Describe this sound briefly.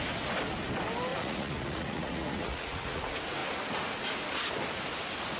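Wind buffeting the microphone over the rush of water and spray as the maxi trimaran Spindrift 2 sails fast through rough seas.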